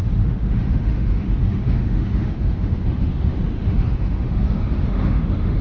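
Steady low road rumble of a moving car, with tyre and engine noise heard from inside the car.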